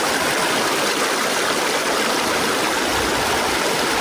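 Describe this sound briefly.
Fast-flowing trout stream rushing over rocks and rapids.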